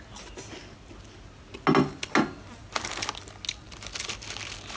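Plastic snack packet crinkling as it is handled through the second half, after two short loud sounds a little over one and a half seconds in.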